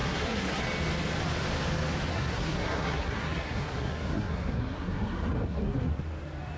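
Wind buffeting the microphone from an open sky-ride gondola: a steady rumbling hiss that thins in the upper register about four seconds in.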